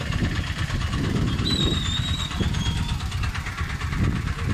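Steady low roar of swollen floodwater rushing through an opened dam.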